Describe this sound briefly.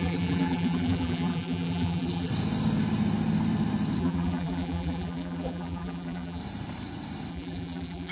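Hitachi hydraulic excavator's diesel engine running loud and steady while the machine works brush and tracks over the muddy ground.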